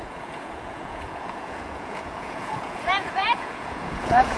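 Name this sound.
river rapids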